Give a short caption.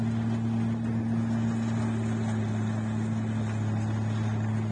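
Combine harvester's engine running at a steady speed, a constant low drone, with the rattle of the machine working as it cuts rice.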